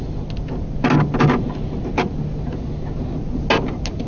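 Several light clicks and taps, about five spread over a few seconds, as a hand screwdriver works a screw into the sheet-metal front piece of a printer chassis, over a faint low hum.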